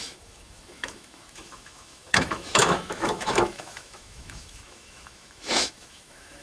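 Tractor's plastic front grille housing being handled and fitted back onto the front frame: scattered knocks, then a cluster of knocks and scraping rubs about two and a half seconds in, and a short rushing scrape near the end.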